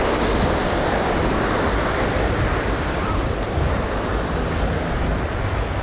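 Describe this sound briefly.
Wind buffeting the microphone as a heavy low rumble, over the steady wash of small surf breaking on a sandy beach.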